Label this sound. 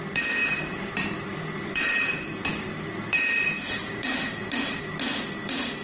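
hammer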